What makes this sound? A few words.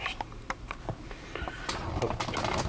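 camera handling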